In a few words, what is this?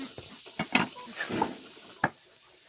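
knife chopping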